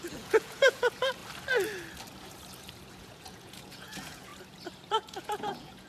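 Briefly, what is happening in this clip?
Water running steadily, with a low hum under it, and a few short vocal outbursts.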